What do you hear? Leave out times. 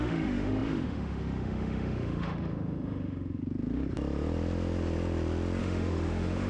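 Yamaha Raptor 660 quad's single-cylinder four-stroke engine under way, its revs rising and falling with the throttle.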